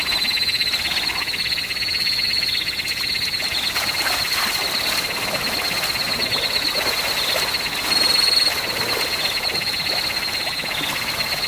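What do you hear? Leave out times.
Continuous chorus of frogs and insects: a rapid pulsing high trill over a steady high buzz, with a few louder calls standing out.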